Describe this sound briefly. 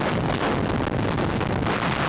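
Continuous heavy wind rush and rattle on an onboard camera's microphone as it moves fast down a rough dirt trail, with no engine note.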